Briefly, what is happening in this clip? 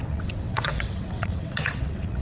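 Metal spoon clicking against the bowl while stirring sliced bitter melon into beaten duck eggs.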